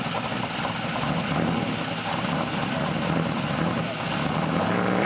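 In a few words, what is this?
car engine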